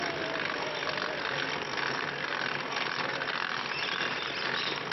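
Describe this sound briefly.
Recumbent trike in motion.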